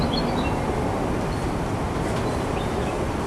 Bretwalder Ave, Leabrook SA, Australia - Soundscape before dawn
Recording from 5:10 am (fifty minutes before sunrise). Within the general distant traffic ambience, you can hear, in early part of the recording, after a distant dog barking, in the foreground, a tawny frogmouth hooting; later, amongst other birds such as magpies, you can hear distant kookaburras.